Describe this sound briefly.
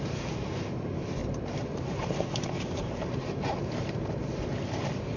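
Gas station fuel pump at work: a steady low hum with scattered small clicks and scrapes from handling the nozzle and fuel filler.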